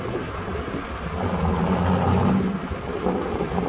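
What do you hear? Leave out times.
City street traffic and road noise heard while moving, a steady rush that swells and fades.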